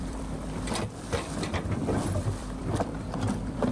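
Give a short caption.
JCB backhoe loader's diesel engine running steadily while its bucket digs into river gravel and rocks.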